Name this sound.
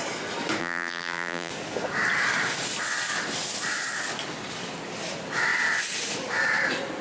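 crow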